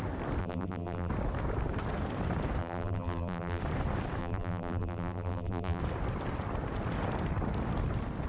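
Wind buffeting the microphone of a car-mounted camera, mixed with the car's road noise as it drives along a street. It is a steady, loud, low rumble.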